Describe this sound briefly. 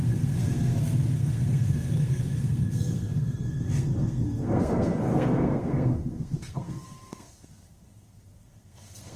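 Cabin sound of a Siemens Avenio low-floor tram on the move: a steady low rumble of wheels on rail and running gear.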